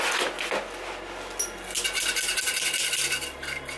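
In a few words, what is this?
container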